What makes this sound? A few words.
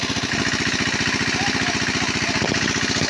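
engine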